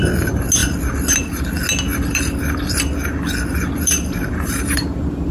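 Metal teaspoon stirring a drink in a glass mug, clinking against the glass about twice a second, then stopping near the end.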